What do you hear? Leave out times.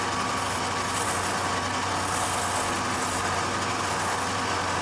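Diesel engine of a KhTZ-17221 wheeled tractor running steadily while pulling a cultivator through the field.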